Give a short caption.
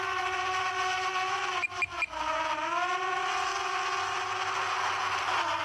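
Quadcopter drone propellers humming steadily, the pitch dipping and recovering several times as the motors change speed.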